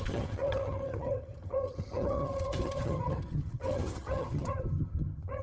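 A beagle baying on a rabbit hunt: a long drawn-out bawl about two seconds in, between and after which come short chop barks at a steady pitch. Twigs and brush crackle close by.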